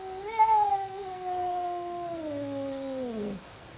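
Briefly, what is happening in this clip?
Tabby house cat caterwauling at a rival cat.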